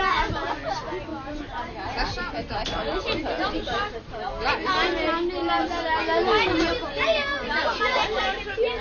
cologne, strassenbahnfahrt, nächster halt merheim
soundmap: köln/ nrw
strassenbahnfahrt morgens mit der linie 1 - flehbachstr richtung merheim, in der bahn schulkinder auf ausflug
project: social ambiences/ listen to the people - in & outdoor nearfield recordings
2 June 2008, 18:39